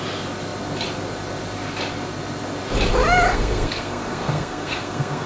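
A cat meows once, about three seconds in, a single call that rises and then falls in pitch. Faint ticks recur about once a second.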